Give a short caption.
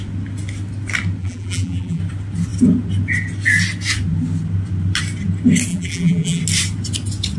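Banana leaves rustling and crinkling as they are folded into parcels around a sweet grated-cassava filling, with a spoon scraping and tapping a plastic bowl. The clicks and rustles come irregularly over a steady low hum.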